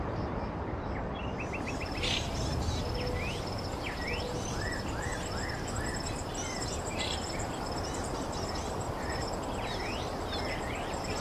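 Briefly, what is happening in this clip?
Outdoor ambience: birds chirping repeatedly over a steady background hiss.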